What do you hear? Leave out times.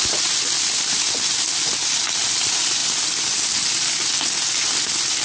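Onion, bell peppers and carrot sizzling in hot oil in a frying pan, a steady hiss, as they are stir-fried with a spatula that clicks against the pan now and then.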